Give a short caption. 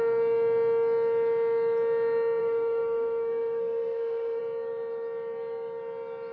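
Several outdoor warning sirens sounding together in a test, a mix of Federal Signal 2001-SRNB and ACA Screamer and Banshee 115 units.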